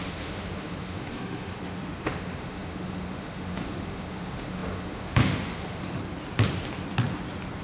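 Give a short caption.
Basketballs thudding and slapping on a hardwood gym floor and into catching hands, with short sneaker squeaks on the court, echoing in a large hall.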